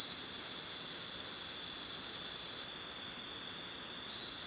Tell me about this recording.
recorded at Iracambi, a NGO dedicated to protect and grow the Atlantic Forest